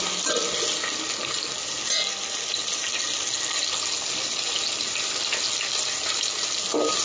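Whole spices (cinnamon, cardamom, bay leaf, fennel seeds) frying in hot oil in a stainless steel pot, a steady sizzle. A few sharp clinks sound over it, the loudest right at the start and another a little under two seconds in.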